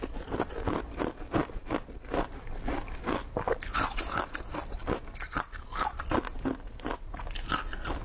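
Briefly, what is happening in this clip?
Thin ice with pomegranate seeds frozen into it being bitten and chewed close to the microphone.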